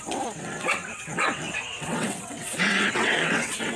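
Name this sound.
puppy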